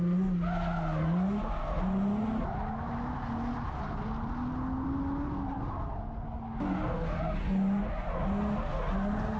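Drift car engine revving hard, its pitch climbing and dropping several times as the car slides, over the steady hiss of skidding, squealing tyres.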